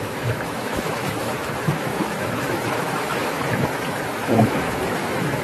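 Fast river current rushing and churning past a wooden boat and rocks: a steady wash of water. A brief low sound stands out a little past the middle.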